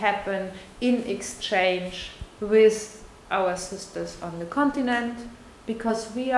VHS, Hamm, Germany - Something is starting here...
these recordings were made during a workshop at the “Empowerment-Day” for Yes-Afrika e.V. on 5 July in Hamm. The forthcoming Yes-Afrika Women’s Forum and its celebratory playlist are outcomes of the women’s conversations you are listening to here....
Celebratory Playlist: